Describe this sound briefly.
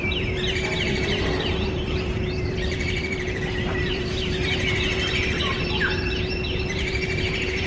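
Several wild birds chirping and calling in the trees, short whistled notes repeated again and again without a break, over a steady low hum and background hiss.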